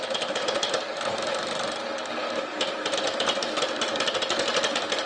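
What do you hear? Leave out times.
Motor-driven tapping head cutting a 1/2-13 thread in steel, running with a steady hum.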